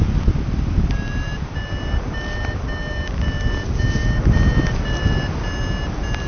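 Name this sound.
variometer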